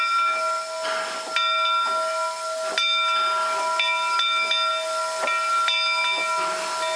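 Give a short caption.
Steam locomotive Polson Logging Co. No. 70 moving slowly past, steam hissing with steady whistling tones and a repeating chuff-like rhythm, getting louder as it comes close.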